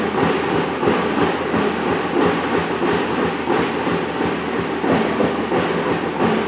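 A school drum and lyre corps playing loudly, its drums beating a steady quick marching cadence.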